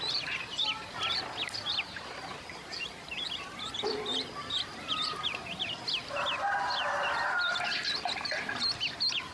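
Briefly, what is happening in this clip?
Ducklings peeping: a steady stream of short, high calls that slide downward in pitch, many voices overlapping.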